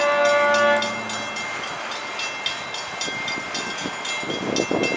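Freight locomotive air horn sounding a chord that cuts off about a second in, over a grade-crossing bell ringing in rapid, even strikes. A low clatter builds near the end as the train draws near.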